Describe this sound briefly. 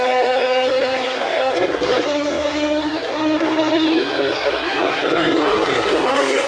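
Group C sports-prototype race cars at racing speed, their engine notes rising and falling steadily through the gears.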